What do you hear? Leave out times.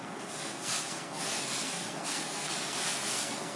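Knife cutting along the bones of a razorfish being filleted, a run of short scraping strokes over a steady noisy background hum.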